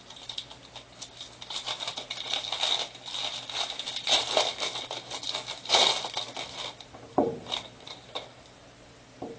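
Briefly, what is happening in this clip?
Hands tearing open a trading-card hanger box and crinkling its packaging, in irregular bursts of ripping and rustling.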